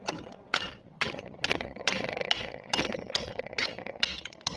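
Steel pestle pounding broken terracotta clay-pot shards in a mortar: sharp knocks about two to three a second, each with the crunch and crack of the baked clay breaking.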